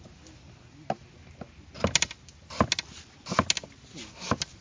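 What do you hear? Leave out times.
Large kitchen knife chopping vegetables on a thick wooden board.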